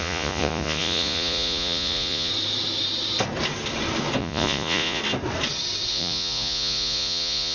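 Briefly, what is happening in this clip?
Steam hissing steadily from an Austerity 0-6-0 saddle tank steam locomotive standing in steam.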